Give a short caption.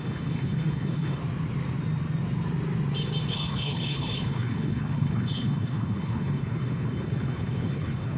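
Steady low engine noise of road traffic running close by.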